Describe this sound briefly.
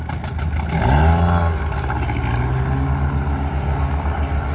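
Boat engine running.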